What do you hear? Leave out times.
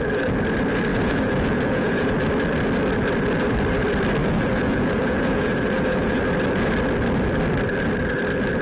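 Wind buffeting and tyre-on-asphalt rumble at a camera mounted on a road bicycle riding fast in a race bunch, loud and steady.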